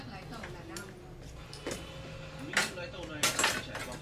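Kitchen utensils clinking and knocking against dishes and the counter during food preparation, a few sharp knocks loudest in the second half, with low voices.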